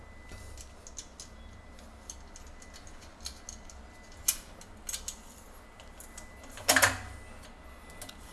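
Scattered small clicks and taps of hardware being handled as a drawer slide channel is packed and screwed into a kitchen cabinet, with sharper knocks about four and a half seconds in, about seven seconds in, and near the end. A steady low rumble runs underneath.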